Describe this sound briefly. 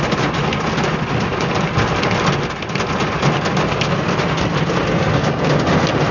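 Hail and heavy rain pelting a vehicle's roof and windshield, heard from inside the cab: a dense, steady clatter of countless small impacts.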